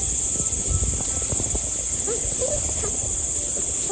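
Steady, high-pitched chorus of crickets. Two faint puppy squeaks come a little past the middle.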